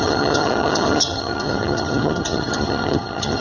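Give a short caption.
Diesel locomotive running on a turning railway turntable: a steady low engine drone under mechanical rumble, with many small clicks and knocks from the turntable and rails.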